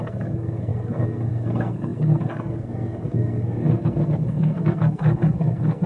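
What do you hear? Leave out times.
3D printer running a print: its stepper motors hum and whine in quick, changing pitches as the print head moves, over a steady low hum.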